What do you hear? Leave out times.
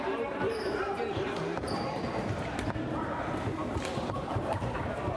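A basketball dribbling on a hardwood gym floor amid steady chatter and shouts from the crowd and players, echoing in the gymnasium.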